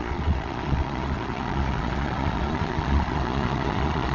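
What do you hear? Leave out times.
Cummins 855 turbo-diesel inline-six of a 1980 Crown school bus idling, heard with its side engine doors open.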